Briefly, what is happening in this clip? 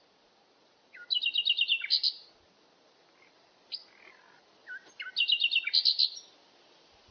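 Nature-sound background of animal calls, croaks and chirps, the kind made by frogs and birds. Four loud, rapid trilled calls stand out.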